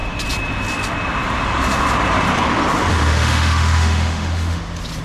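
A car passing by on the street, its tyre and engine noise swelling to a peak about three and a half seconds in, with a low engine hum as it goes past, then falling away.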